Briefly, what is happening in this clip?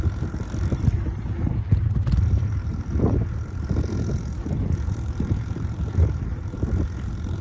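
Heavy wind buffeting on the microphone from riding a bicycle, with a faint thin whine that comes and goes: a 50 cc mini trail bike's engine heard from a distance.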